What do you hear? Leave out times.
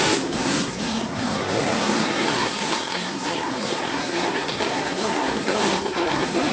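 Pickup trucks doing burnouts: engines revved hard, their pitch rising and falling over and over, above the loud hiss and squeal of spinning tyres.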